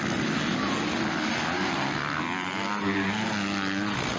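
Several motocross bikes racing past, their engines revving, with the pitch climbing and falling as riders work the throttle through a corner.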